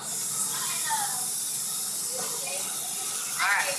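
A garden hose spray nozzle hissing steadily as it wets paper towels laid on garden soil; the spray comes on suddenly at the start.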